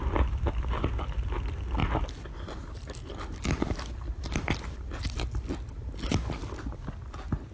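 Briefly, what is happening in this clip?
Close-miked chewing of crunchy raw salad (lettuce, red cabbage, shredded carrot, cucumber), with irregular sharp crunches.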